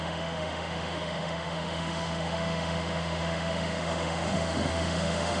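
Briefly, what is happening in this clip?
ČD class 810 diesel railbus pulling away and running past.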